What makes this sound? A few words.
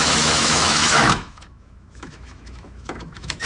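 power tool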